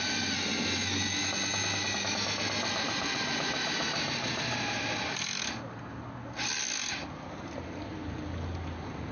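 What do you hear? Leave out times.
Makita rotary hammer drilling without hammer action, turning a long auger rod horizontally through soil.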